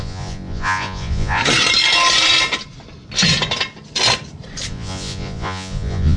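Steel jack stand clanking and scraping on a concrete floor as it is positioned under the van: a loud rattling scrape about two seconds in, then sharp metallic clanks a little after three and four seconds, with lighter knocks after.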